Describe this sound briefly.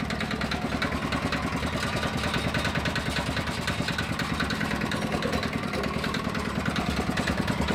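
Yanmar SSA50 small diesel engine running steadily, with a quick, even beat of firing strokes.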